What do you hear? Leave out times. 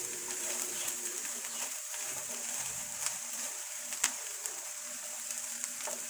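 Corn kernels sizzling as they roast in a frying pan.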